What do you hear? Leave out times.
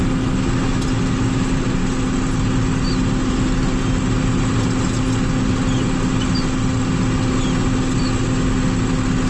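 Combine harvester's diesel engine running at a constant speed, a steady hum that holds one pitch with no revving or breaks.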